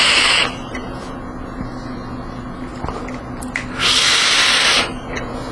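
Two short bursts of airy hiss about four seconds apart: a draw through a rebuildable dripping atomizer on a vape mod firing a 0.6-ohm coil at 60 watts, then the vapour breathed out.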